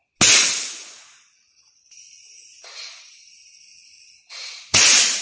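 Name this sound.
rifle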